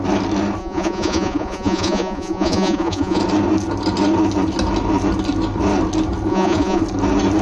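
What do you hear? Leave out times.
Commercial stand mixer running, its motor humming steadily while the dough hook kneads doughnut dough, with irregular scraping and knocking as the dough rubs against the stainless steel bowl.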